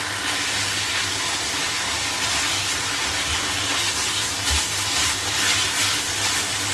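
Braising steaks sizzling as they brown in a frying pan, a steady hiss, with a few light knocks as the pieces are turned with tongs.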